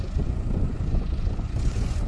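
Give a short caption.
Farm tractor's diesel engine running steadily while the tractor is stuck in deep mud.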